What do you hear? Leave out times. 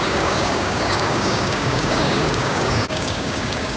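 Rain falling steadily: an even hiss with frequent short, high ticks scattered through it.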